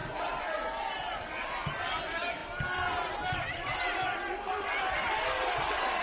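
Basketball game in a gym: the crowd's chatter with the ball thudding on the hardwood floor a few times, and the crowd noise swelling near the end.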